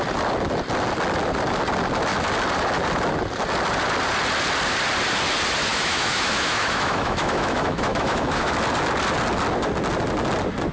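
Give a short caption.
A ground-level fireworks barrage.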